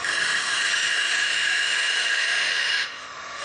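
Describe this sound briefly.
Parting tool cutting into a wood blank spinning on a lathe at about 1400 RPM: a steady scraping hiss as the diameter is reduced to a caliper setting.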